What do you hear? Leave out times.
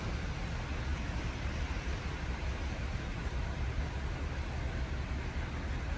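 Steady low rumble and hum of a large car ferry's engines and machinery running while it lies at the berth.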